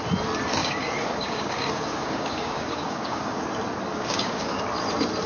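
Birds calling at a wading-bird rookery: scattered short rising chirps and a few brief clicks over a steady background hiss.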